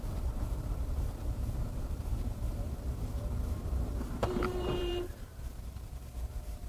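Steady low road and engine rumble of a moving car, as heard from inside it, with a single short car horn blast a little under four and a half seconds in.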